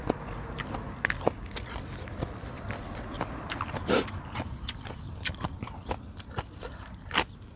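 Close-miked chewing of a mouthful of crunchy green papaya salad (som tam), with wet mouth sounds and irregular crisp crunches. A few crunches are sharper, one about halfway through.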